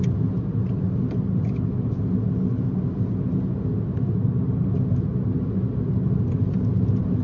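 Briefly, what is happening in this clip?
Car cruising at speed on an expressway: steady low road and tyre rumble.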